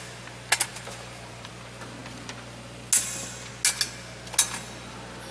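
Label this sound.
clicks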